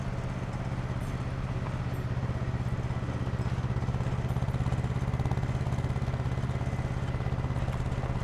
driving closely behind an old Polish Ursus tractor on a dirt road. The tractor was pulling a big trailer full of wood, chugging arduously towards its destination.
Machowino, Poland